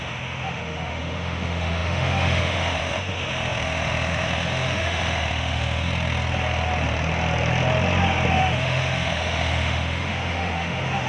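New Holland 3600-2 tractor's three-cylinder diesel engine running steadily under load, driving a rear-mounted rotavator whose blades churn through the soil.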